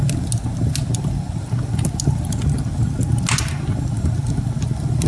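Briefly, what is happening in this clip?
Wood fire burning in a fireplace.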